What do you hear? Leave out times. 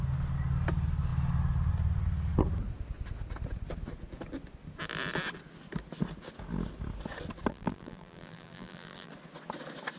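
Plastic pillar trim in a car's cabin being pried and pulled loose by hand.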